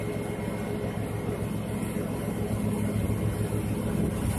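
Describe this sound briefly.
Riding lawn mower engine running steadily while mowing.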